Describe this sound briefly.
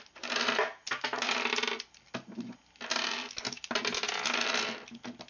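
Hard plastic pieces of a Holey Megaminx puzzle clicking and clattering as they are pried out of the puzzle by hand and set down on a wooden table, in several bursts of rattling with short pauses between.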